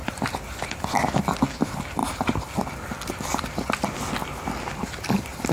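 A small dog licking a person's face close to the microphone: a quick, irregular run of wet licks and tongue smacks. The loudest smack comes about half a second in.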